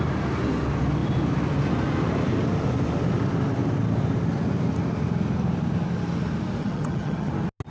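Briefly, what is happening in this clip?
Steady street traffic noise.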